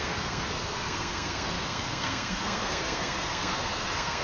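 Steady, even rushing background noise of an indoor shopping mall's ambience.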